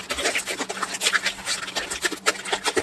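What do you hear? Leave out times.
Aluminium foil being crumpled and squeezed by hand into a tight ball.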